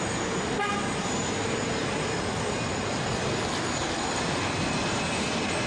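Boeing 777 freighter on final approach, its jet engines a steady rushing noise that builds slightly as it nears. About half a second in, a brief horn-like toot cuts through.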